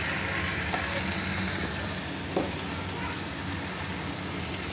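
Okra, onions, and freshly added chopped tomatoes and garlic sizzling steadily as they fry in hot oil in a metal pan. A single short knock sounds about halfway through.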